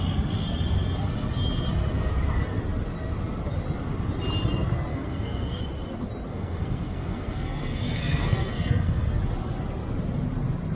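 Motorcycle riding through city traffic: a steady low engine and road rumble, with a few short high tones from the traffic and a brief hiss about eight seconds in.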